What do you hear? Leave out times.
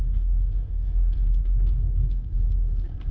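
Wind buffeting the camera microphone while moving along the street: a steady low rumble that swells and dips, with a few faint clicks.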